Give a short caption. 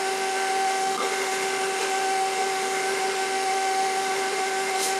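Bowl-lift stand mixer running steadily on its low stir setting, a constant motor whine, with a few light taps of a measuring scoop against the plastic pouring shield as flour is tipped in.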